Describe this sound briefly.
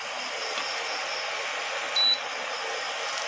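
Steady sizzling hiss of an omelette frying in a little oil on a non-stick pan over an induction cooktop.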